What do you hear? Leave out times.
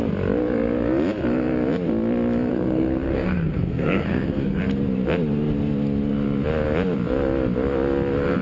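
Dirt bike engine heard up close from the rider's helmet, revving up and dropping back over and over as the rider accelerates, shifts and backs off around the track.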